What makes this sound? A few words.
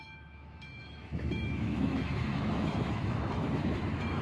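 crossing bell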